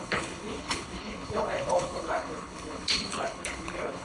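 Forks clicking and tapping against ceramic plates of noodles during eating, a few sharp clicks spread out, the sharpest about three seconds in, with a faint voice murmuring in the middle.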